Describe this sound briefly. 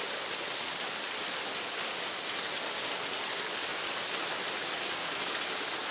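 Forest stream rushing over a small rocky cascade.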